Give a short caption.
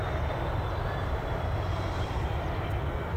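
Fokker 100 airliner's jet engines running as it rolls along the runway: a steady rumble with a faint whine.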